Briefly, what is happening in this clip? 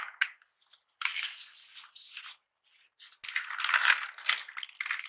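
Tissue-paper wrapping and a thin plastic bag crinkling and rustling in short bursts, with brief pauses between them, as a keyboard is unwrapped and slid out of its packaging.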